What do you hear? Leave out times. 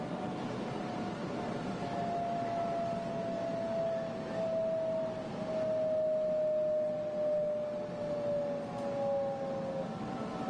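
Interior of a Sydney Trains M-set electric train: its traction motors whine in several tones that fall slowly in pitch as the train slows, over a steady rumble of wheels on the track.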